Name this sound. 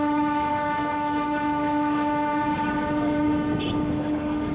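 train horn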